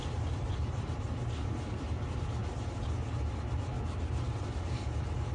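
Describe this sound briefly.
Plastic camera lens of a first-generation Ring Video Doorbell Pro being rubbed steadily back and forth on fine wet/dry polishing paper, a continuous scratchy sanding sound, sanding out the lens's fogging. A steady low hum runs underneath.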